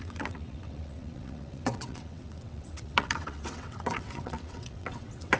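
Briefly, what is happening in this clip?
Irregular light clicks and taps, a dozen or so.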